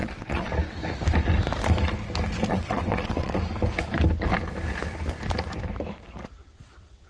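Quick footsteps crunching and rustling through dry leaves and twigs on the forest floor, with heavy low thumps under them. The noise drops away about six seconds in.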